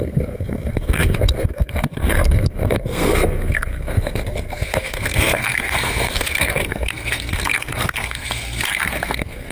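Underwater bubbling and gurgling of a diver's exhaled air, with many irregular sharp clicks and knocks.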